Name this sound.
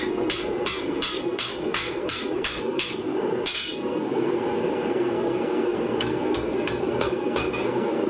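hammer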